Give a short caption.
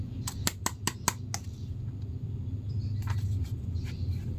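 Plastic action figures being handled over a clear plastic bag: crinkling plastic and many sharp little clicks and knocks of the hard plastic figures.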